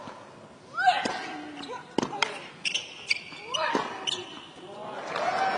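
A tennis serve and short rally on a hard court: a handful of sharp racket-on-ball strikes and ball bounces over about two and a half seconds, starting about a second in, with short grunts of effort from a player on the shots.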